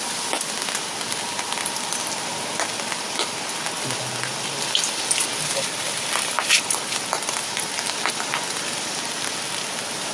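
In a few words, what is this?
clicks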